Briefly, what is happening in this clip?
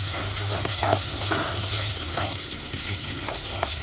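Sliced onions frying in oil in a nonstick kadhai on medium flame, sizzling steadily while a wooden spatula stirs them, scraping and tapping against the pan at irregular intervals.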